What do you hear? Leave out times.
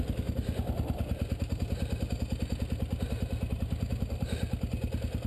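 Dirt bike engine running steadily under load as it climbs a rough trail, revving up and back down several times, with a few sharp knocks along the way.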